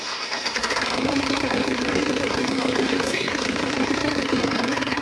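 Ford 5000 tractor engine being started by touching a wire to the battery: it turns over on the starter and runs with a rapid, even clatter, then stops abruptly near the end.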